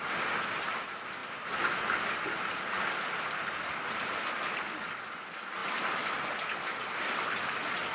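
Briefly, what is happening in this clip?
Heavy rain falling steadily on a concrete yard and potted plants, with roof runoff pouring down and splashing into plastic buckets.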